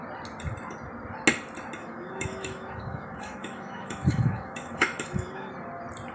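Metal fork clinking against a plate while twirling spaghetti: two sharp clinks about three and a half seconds apart. Soft chewing and mouth sounds between them.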